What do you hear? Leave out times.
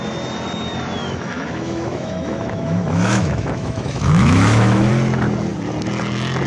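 Off-road race truck engine coming up the course and passing close at speed.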